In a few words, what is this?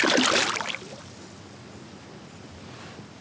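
fish splash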